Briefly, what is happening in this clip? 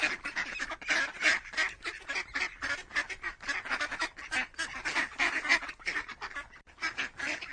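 A flock of ducks and geese quacking and honking, many calls overlapping without a pause.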